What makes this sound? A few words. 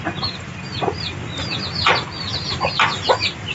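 duckling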